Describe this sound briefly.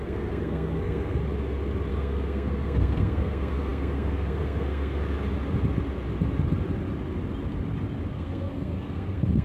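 Steady low rumble of a moving vehicle, engine and road noise heard from inside the cabin, with a few short low bumps.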